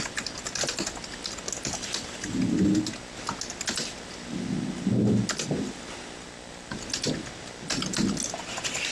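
Typing on a computer keyboard: irregular, scattered keystrokes, with a few faint low murmurs in between.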